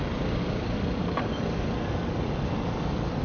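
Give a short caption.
Steady outdoor background rumble, heaviest in the low end, with no clear single source.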